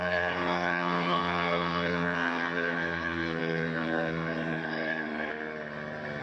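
Diesel engine of a heavily loaded small truck labouring up a steep grade, held at steady high revs in a low gear: a steady pitched note that wavers slightly and eases a little near the end.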